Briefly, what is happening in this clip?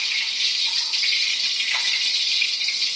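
Cooking oil sizzling steadily in a pan on a gas stove.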